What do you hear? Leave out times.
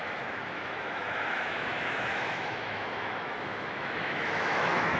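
Traffic noise from cars driving past close by on a main road.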